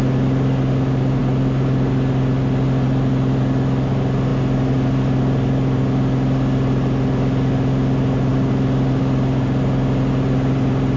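Beechcraft Bonanza A36's piston engine and propeller droning steadily during the climb-out after takeoff, heard inside the cockpit with a deep, unchanging hum over wind noise. It fades near the end.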